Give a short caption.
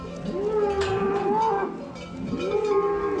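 Several cattle mooing, their calls overlapping and repeating, with cowbells ringing.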